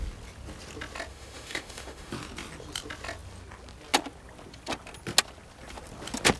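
Handling a scooter with its engine off: faint scrapes and rustles, then a few sharp clicks and knocks in the second half, over a low steady rumble.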